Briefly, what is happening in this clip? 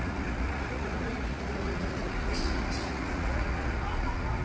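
Volvo FL box truck's diesel engine running as it drives slowly past on a ferry's enclosed car deck.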